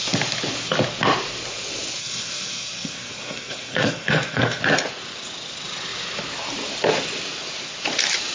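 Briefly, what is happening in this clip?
Hands handling a small cardboard earbud box, trying to get it open: scattered sharp taps, clicks and scrapes of fingers on the packaging.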